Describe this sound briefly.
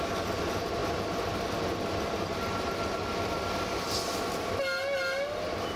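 Cab of an LDH1250 diesel-hydraulic locomotive underway: steady engine and running noise.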